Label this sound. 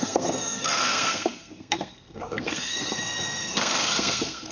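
power drill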